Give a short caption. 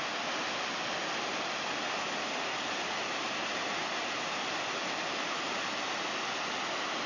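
Chinda Falls, a broad curtain waterfall spilling over a wide rock ledge into its plunge pool, rushing steadily.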